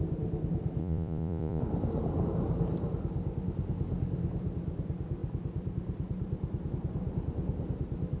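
Motorcycle engine easing off and settling toward idle. Its loudness falls away and its firing turns into an even, regular pulse in the second half.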